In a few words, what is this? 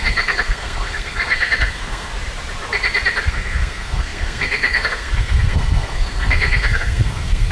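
frog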